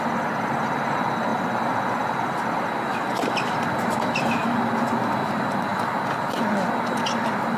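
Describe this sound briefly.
Tennis ball struck by rackets and bouncing on a hard court during a rally.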